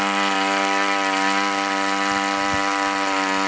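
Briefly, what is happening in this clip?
Boll Aero 1.8 model diesel engine running steadily at about 6,000 rpm, driving a 9.5 x 6 propeller.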